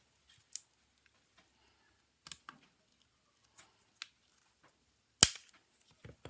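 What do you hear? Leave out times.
Irregular small clicks, snaps and scrapes of the plastic and metal parts of a Nokia C2-01 phone being pried apart and handled, with a small tool working at the keypad.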